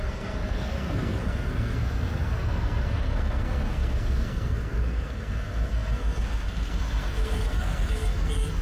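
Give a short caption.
Classic cars driving past one after another, a steady low rumble of engines and tyres on the road.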